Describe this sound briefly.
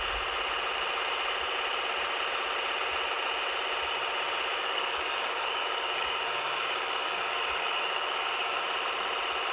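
A radio-controlled MAN tipper truck model runs steadily with the hum of its electric motors and a simulated truck engine sound, joined by the loader model's motors.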